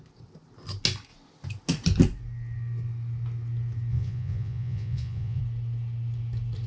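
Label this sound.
wrench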